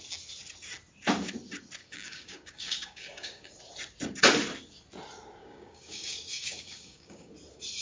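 Hands handling a network cable and a clear RJ45 plug, pushing the wires into the plug: light rustling and plastic clicks, with two louder knocks about three seconds apart.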